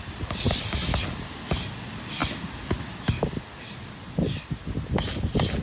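Boxing gloves striking focus mitts in quick, irregular combinations: a run of sharp slaps, some in rapid pairs, that cuts off suddenly near the end.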